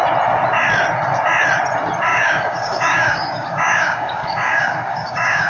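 A crow cawing seven times in an even series, about one caw every three-quarters of a second, over a steady background hum.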